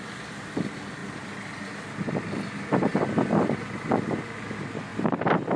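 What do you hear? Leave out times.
Wheel loader's diesel engine running steadily while it drags a screed beam over a sand bed.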